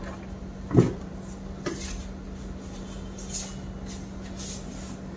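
A sharp knock about a second in, then a lighter click, from hands handling and letting go of the reassembled Kärcher WD6 Premium vacuum cleaner's plastic housing, over a steady low hum.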